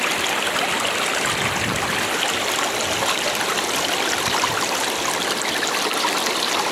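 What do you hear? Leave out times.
Shallow river rushing over rocks in steady rapids.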